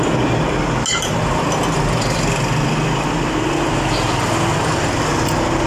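A metal fork clinking once sharply against a plate about half a second in, with a few fainter ticks of the fork later, over a steady low background noise.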